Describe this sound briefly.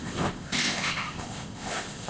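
Trading cards and their plastic holders being handled on a table: scattered rustling and light clicks.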